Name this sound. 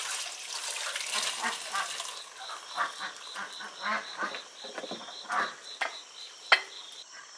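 running water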